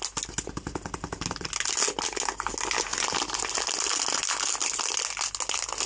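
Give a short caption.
Fingers crinkling and scratching a crackly plastic Choco Pie snack wrapper, a dense run of fine crackles.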